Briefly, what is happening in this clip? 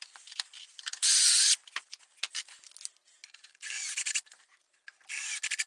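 Milwaukee cordless drill running a pocket-hole bit into red cedar boards through a pocket-hole jig, in separate bursts.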